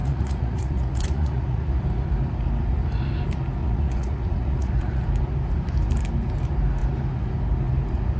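Steady low background rumble, with faint scattered clicks and rustles as hands unwrap a rehydrated beetle specimen from its damp wrapping.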